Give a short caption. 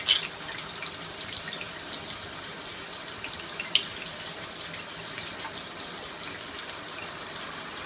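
Thin stream of water running from a kitchen faucet into a sink, a steady splashing hiss, with occasional sharp ticks scattered through it.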